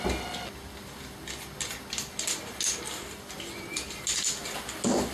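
Light, irregular metal clicks and taps of aluminium bearing-installer pieces being handled and fitted together, with a sharper knock near the end.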